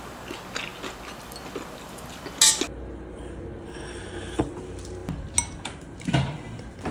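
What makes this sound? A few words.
slurping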